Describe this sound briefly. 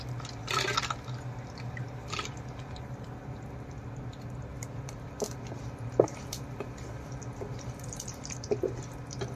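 Cashew nuts going into hot oil with cumin seeds and curry leaves in a nonstick pan and frying.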